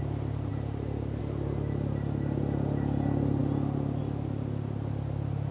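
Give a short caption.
A steady low hum runs under quiet woodland air.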